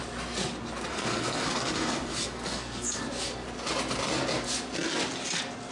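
Steak knife sawing through layered corrugated cardboard: a run of short, rough rasping strokes at an uneven pace, the loudest a pair about five seconds in.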